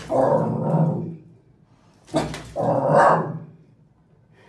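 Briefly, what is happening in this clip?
Dogs barking and growling in short outbursts.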